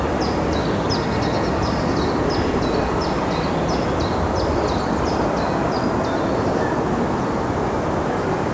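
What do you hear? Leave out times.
Steady outdoor hush of wind moving through the trees around a lake.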